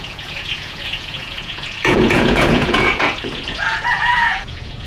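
Rooster crowing once, starting suddenly about two seconds in and ending in a drawn-out, slightly wavering held note.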